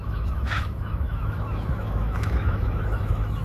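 Distant birds calling, many short faint calls, over a low steady rumble.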